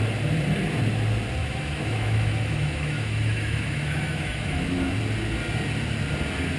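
Steady mechanical running of a dark-ride boat ride's machinery and water channel: a low hum that swells and fades under a constant hiss.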